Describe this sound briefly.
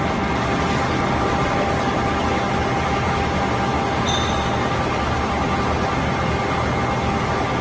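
Aluminium-shell induction melting furnace in operation: a steady, loud industrial hum with several constant whining tones over it.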